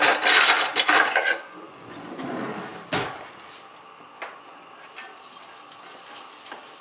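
Metal kitchen utensils clattering loudly for about two seconds as a spatula is taken out, then a single knock. From about five seconds in, a faint sizzle starts as diced garlic is scraped off a cutting board into the hot frying pan.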